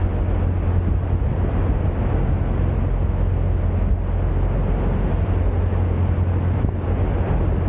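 A boat's engine running steadily with a low hum, under wind rushing over the microphone.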